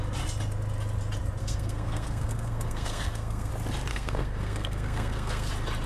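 Side-by-side utility vehicle driving at a steady engine note, with its tyres crunching and crackling over loose rocks.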